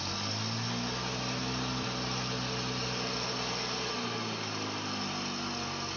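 Satoh S650G tractor's gasoline engine running. Its speed rises in the first second, holds steady, drops a little past four seconds in, then picks up again.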